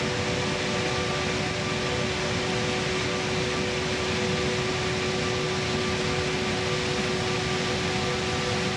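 Steady rushing of waterfalls cascading down the rock walls of a gorge, with a few steady held tones over it.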